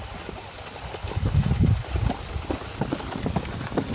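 Skis sliding and scraping over groomed snow, with irregular low thumps and a few sharp clicks about three seconds in.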